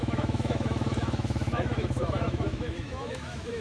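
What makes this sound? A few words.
motorcycle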